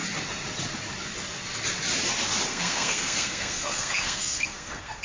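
A train rolling past close by: a steady, loud noise of wheels running on the rails, with a few sharp clicks near the end.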